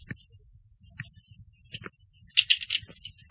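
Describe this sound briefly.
Via ferrata lanyard carabiners clinking against the steel safety cable and iron rungs as they are unclipped and reclipped at an anchor, in several short bursts of metallic clinks.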